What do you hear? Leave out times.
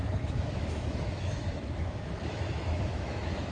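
Double-stack intermodal freight train's well cars rolling past, with steel wheels clicking over the rail joints over a steady rumble.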